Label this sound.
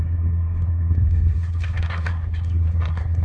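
wind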